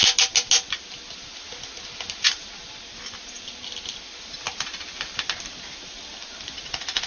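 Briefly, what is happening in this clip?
Laptop base cover being seated onto the chassis and pressed along its edges, its retaining tabs snapping into place.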